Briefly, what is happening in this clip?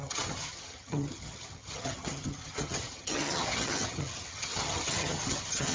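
A large cardboard furniture carton scraping, rustling and knocking as it is pulled up off a dresser. The plastic wrap and foam round the dresser crinkle as it is handled.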